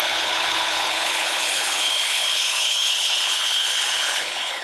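DeWalt miter saw running at full speed, its blade cutting through a white PVC pipe fitting with a steady whine. Near the end the motor is switched off and winds down, its whine falling in pitch.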